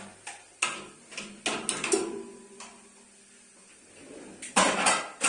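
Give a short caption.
Dishes and glasses clattering and clinking as a dishwasher is unloaded: a string of sharp knocks.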